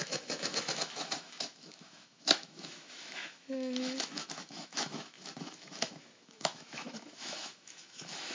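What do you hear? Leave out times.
X-Acto knife scraping and slitting the packing tape along a cardboard box's seam, a rapid crackly scratching of blade on tape and cardboard.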